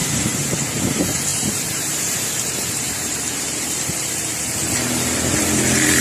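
A small motor scooter's engine running as it passes, over a steady hiss of storm wind and rain. The sound cuts off abruptly near the end.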